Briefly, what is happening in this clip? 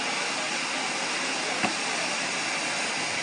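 Steam hissing steadily from BR Standard Class 5 steam locomotive No. 73096 standing at the platform.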